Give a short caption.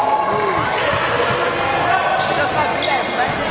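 Live basketball play in a large gym: a basketball dribbled on a hardwood court, sneakers squeaking in short high chirps, and people's voices calling out around the court.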